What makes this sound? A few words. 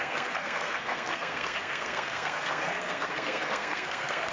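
audience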